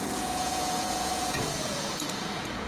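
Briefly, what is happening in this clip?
Metal lathe running, turning down round bar stock.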